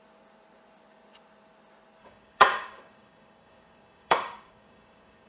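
Two sharp knocks about a second and a half apart, each with a short ringing tail, over a faint steady hum.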